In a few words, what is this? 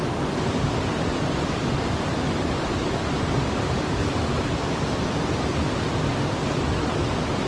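creek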